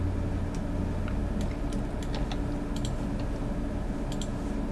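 Scattered short clicks and key taps from a computer mouse and keyboard, about a dozen spread unevenly, over a steady low hum.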